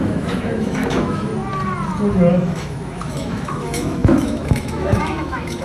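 Indistinct voices of people talking, with three sharp knocks in quick succession near the end.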